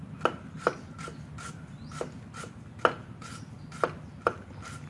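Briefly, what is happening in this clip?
Cleaver chopping lemongrass stalks on a round wooden chopping board.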